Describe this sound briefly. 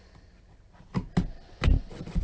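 Cardboard trading-card hobby box being handled and opened with gloved hands.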